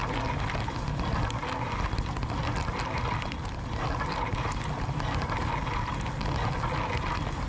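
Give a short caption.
Dishwasher running its wash, heard from inside the tub: water sprayed against the racks and walls in a steady rush, with many small ticks of droplets striking the camera, over a low steady rumble.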